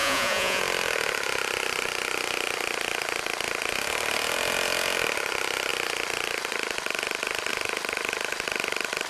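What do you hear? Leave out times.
A Saito FA-65 four-stroke glow engine turning a 12x6 propeller runs steadily at high speed on its first run after a rebuild.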